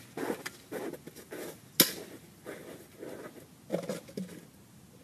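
Footsteps crunching through snow, about two a second, then a single sharp snap about two seconds in, followed by a few soft rustles.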